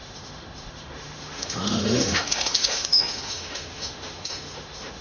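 Two dogs at play, a giant schnauzer and a greyhound mix: about a second in, one dog gives a short, low, wavering vocal sound, overlapped by a quick run of sharp clicks and rattles. A brief high squeak comes near the middle.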